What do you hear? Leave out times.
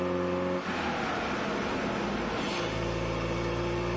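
The four-cylinder 2.5-litre petrol engine of a UAZ 452 van, running on an SU carburettor and pulling on the road, heard from inside the cab.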